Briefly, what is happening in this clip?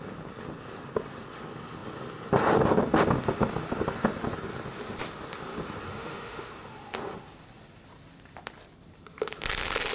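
Zip and Zing firework fountain burning. For the first stretch it sprays sparks with a rough whoosh and scattered pops.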